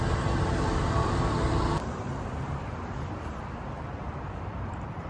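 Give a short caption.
A car on the move.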